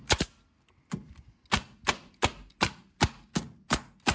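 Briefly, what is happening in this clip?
Arrow pneumatic stapler firing T50 staples into house wrap on a wooden frame. A few scattered sharp clacks come first.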